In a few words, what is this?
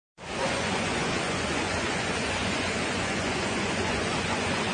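floodwater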